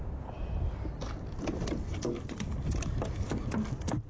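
A small halibut slapping and flopping on the wooden planks of a pier: a quick, irregular run of sharp taps and knocks. Wind rumbles on the microphone under it.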